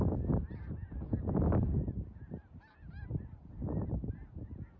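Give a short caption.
A large flock of snow geese calling in flight overhead: a dense, overlapping chorus of many short, high honks.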